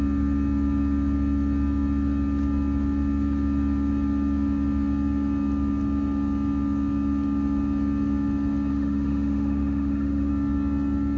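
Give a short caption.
Steady cabin drone of an Airbus A321 jet airliner climbing after takeoff: a low rumble with a strong, even hum and fainter higher tones from the engines running at climb power, unchanging throughout.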